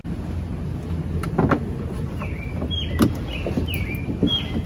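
A few light knocks and clatters of hardware being handled on a wooden board, the loudest a little past halfway. A small bird gives several short, falling chirps through the second half.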